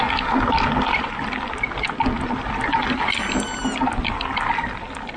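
Footsteps on a path in a regular walking rhythm, with wind rumbling on the microphone and a short, high bird call about three and a half seconds in.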